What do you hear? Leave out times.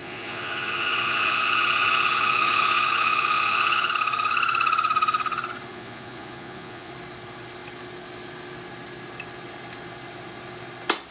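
Small lathe running steadily while a cutting tool turns down the ferrule end of a pool cue shaft, with two passes of a high-pitched cutting sound.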